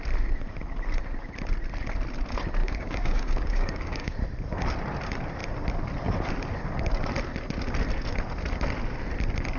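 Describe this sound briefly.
2016 GT Fury World Cup downhill mountain bike running fast down a dirt and rock trail: tyres crunching and rolling over the ground with a constant clatter of sharp knocks from the bike and chain over the bumps, and wind rumbling on the microphone.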